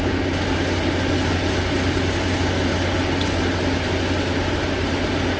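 Steady low hum with an even hiss: room background noise.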